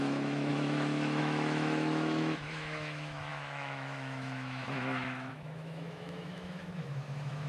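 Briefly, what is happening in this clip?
A rally car's engine at full throttle, revving up and dropping sharply in pitch at each gear change as the car drives past on a rally stage.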